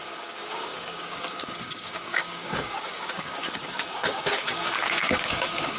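Small handling noises on a wood-grain laminated board as hands and a hand tool work on it: one sharp click about two seconds in, then a quick run of light clicks and taps near the end as the board is picked up and moved.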